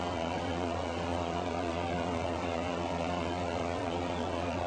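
Small propeller plane's engine and propeller running at a steady drone, heard from inside the cabin, with a constant low hum under a broad rushing noise.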